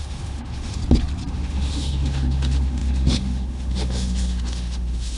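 Hands rustling and crunching damp shredded paper bedding in a plastic worm bin while covering food scraps, over a steady low hum. A single sharp knock comes about half a second in.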